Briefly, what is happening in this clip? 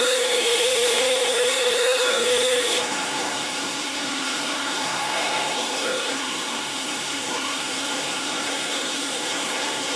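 DeWalt compact router on an X-Carve CNC machine running at speed with a 1/16-inch ball conical bit carving a rope pattern into hardwood, with dust extraction drawing through the brush dust boot: a steady whine over cutting noise. The spindle speed is a little too low for such a fine cutter, causing slight chip-out.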